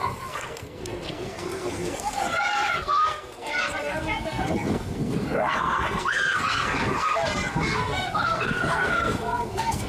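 Young footballers' high-pitched voices shouting and calling to each other during play, with a loud burst about two and a half seconds in and more calling through the second half.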